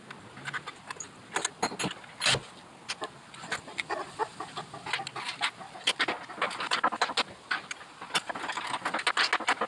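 Small steel hardware for a caster (bolts, fender washers and lock washers) clinking and clicking as it is picked up and set down on a plywood board while a swivel caster is positioned. The sharp clinks are scattered at first and come in quicker runs in the second half.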